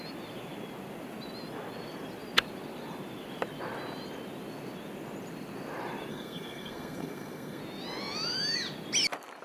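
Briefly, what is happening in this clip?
Wild birds chirping and calling in scrub woodland.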